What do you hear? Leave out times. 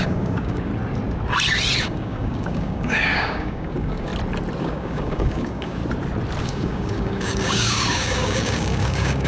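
Shimano Stradic 4000 spinning reel whirring in short spells while a big jack crevalle is played on light braid from a kayak. Under it is a steady rumble of wind and water against the hull.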